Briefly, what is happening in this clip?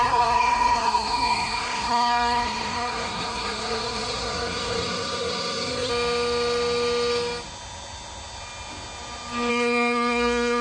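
Gantry CNC router on a test run: its motors whine in steady tones that shift pitch in steps as the machine changes moves.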